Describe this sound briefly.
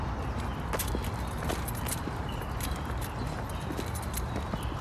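Footsteps on a paved walking path: irregular light taps over a steady background hiss.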